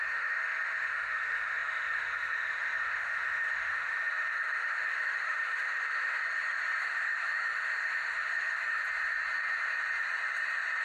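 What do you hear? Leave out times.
A class 56 diesel engine sound played by the DCC sound decoder of an N gauge Dapol model locomotive through its tiny speaker: a steady, thin, hissy engine note with almost no bass and a faint high whine that rises slightly and falls back.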